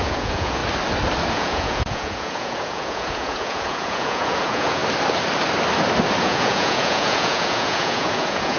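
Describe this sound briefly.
Surf breaking and washing over a rocky shore: a steady rush of water.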